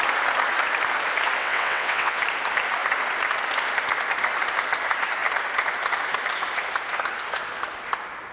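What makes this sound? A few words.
applause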